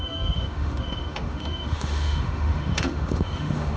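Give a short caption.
Low, steady rumble of a vehicle running nearby, with a high thin beep that comes and goes in short pieces.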